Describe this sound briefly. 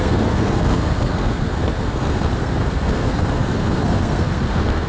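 1988 BMW 325is at speed, heard from a bumper-mounted camera: a steady heavy rush of wind buffeting the microphone and tyre and road noise.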